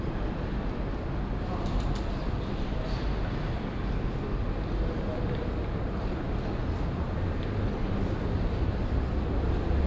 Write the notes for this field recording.
Binaural recording of a Gare de Flandres on Sunday morning. Ultimate readymade - Duchamp would be proud. Sony PCM-D100, Soundman OKM